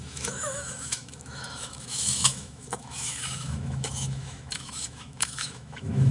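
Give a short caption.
Crisp apple slices being bitten and chewed close to the microphone: scattered crunches and wet crackles, with a few sharp clicks of a metal fork on a plate.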